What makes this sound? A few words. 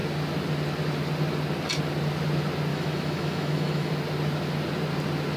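room hum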